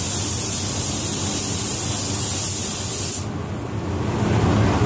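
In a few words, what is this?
spray gun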